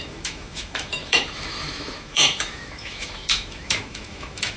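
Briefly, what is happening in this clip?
Metal knife and fork clinking and scraping on a white plate as food is cut, in scattered sharp clinks.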